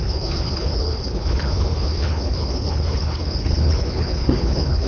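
Crickets chirping in a steady high-pitched trill, over a low steady rumble.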